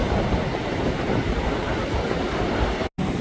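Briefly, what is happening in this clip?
Rough surf breaking on a sandy shore: a steady rush of noise, heaviest in the low end.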